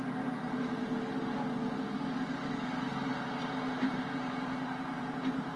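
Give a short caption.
Light propeller aircraft's piston engine idling steadily.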